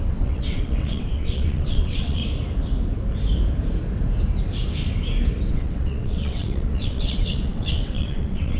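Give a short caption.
Small birds chirping and twittering over and over, many short high calls overlapping, above a steady low rumble.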